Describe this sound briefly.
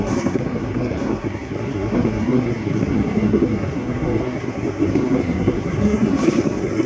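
Queensland Rail electric multiple-unit train running slowly past the platform: a steady rumble with a thin, high, steady wheel squeal over it and scattered clicks of the wheels over the rail joints and points.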